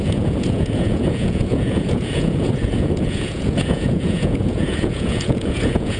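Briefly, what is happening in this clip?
Steady rumble of wind on the microphone and mountain-bike tyres rolling over a dirt forest trail, with a few sharp rattles as the bike jolts over bumps.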